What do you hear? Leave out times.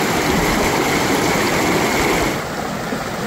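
Shallow rocky stream rushing and burbling over stones in a steady wash of water.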